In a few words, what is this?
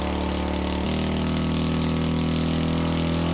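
small engine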